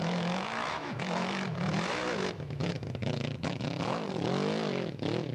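Hillclimb racing motorcycle engine revving hard on the climb, its pitch rising and falling. About halfway through the revs turn choppy, cutting in and out in quick bursts.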